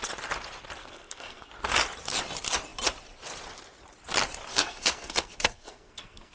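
Machete chopping at the stalk of a thorny pokenoboy palm: sharp strikes in two quick flurries, about four blows around two seconds in and five or six more around four and a half to six seconds in.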